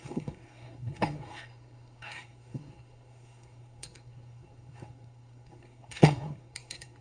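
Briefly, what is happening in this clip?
Aluminium articulated tablet-holder arm being handled and adjusted by hand: scattered metal clicks and clinks as its joints and knob are worked.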